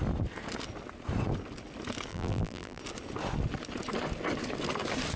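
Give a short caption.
Mountain bike ridden fast down a rough dirt singletrack: a steady rattle of the bike over the ground.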